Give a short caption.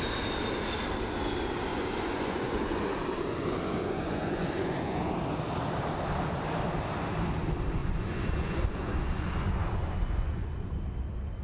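McDonnell Douglas MD-82 airliner flying low on landing approach, its two rear-mounted Pratt & Whitney JT8D turbofans running loud.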